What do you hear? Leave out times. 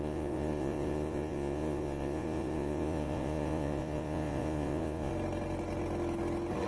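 Mercury two-stroke outboard engine with ADI ignition running on a test stand.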